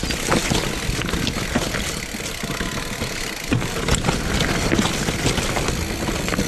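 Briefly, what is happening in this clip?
Mountain bike rolling down a rough dirt trail strewn with leaves and rocks: a steady rush of tyre and wind noise, with frequent clicks and rattles from the bike over bumps and several sharper knocks.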